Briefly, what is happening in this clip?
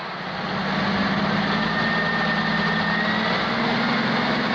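International cabover dump truck's diesel engine idling.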